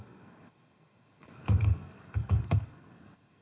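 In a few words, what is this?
mouse clicks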